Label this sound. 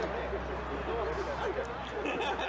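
voices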